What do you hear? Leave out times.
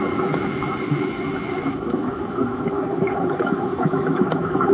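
Scuba diver breathing through a regulator underwater.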